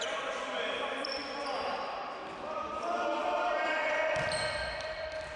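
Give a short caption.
Indoor football players shouting and calling to each other, echoing in a large sports hall.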